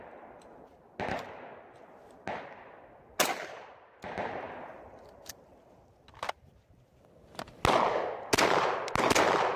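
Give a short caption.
SIG Sauer P226 TacOps pistol firing a string of shots, each sharp crack trailing off in a long echo.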